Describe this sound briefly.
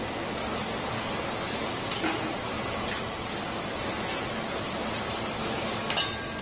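Steady background noise of a food workshop with a few light clicks and clinks, like utensils set down on a worktable.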